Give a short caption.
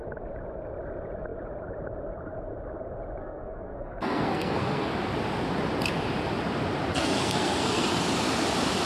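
A fast mountain creek rushing over rocks.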